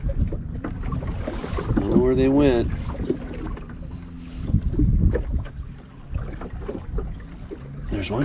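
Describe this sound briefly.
Wind buffeting the microphone in a low, uneven rumble, with scattered knocks and handling noise from the boat.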